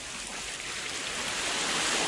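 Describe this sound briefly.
Sea waves breaking and washing back.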